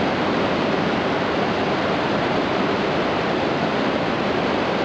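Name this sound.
waterfall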